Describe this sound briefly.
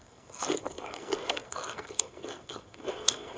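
A person chewing a bite of crispy hash brown with the mouth closed: faint, irregular crunches and small mouth clicks.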